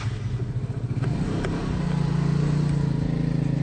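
An engine running with a steady hum, rising a little in pitch and loudness about one and a half seconds in. A few light clicks of a screwdriver turning a screw come through over it.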